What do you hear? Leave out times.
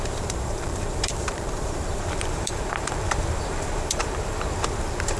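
Scattered small clicks and taps from a Torx screwdriver undoing the tiny security screws of a Dell XPS 15 laptop's bottom panel, and from the screws being dropped into a small plastic box.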